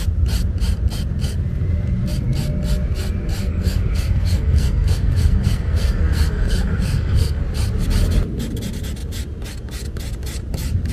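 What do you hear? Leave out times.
A sanding sponge rubbed back and forth on a car's scratched plastic bumper, smoothing out the scratches in the paint.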